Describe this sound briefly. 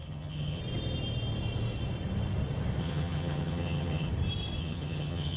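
Auto-rickshaw (tuk-tuk) engine running with a steady low rumble, while vehicle horns honk again and again in street traffic.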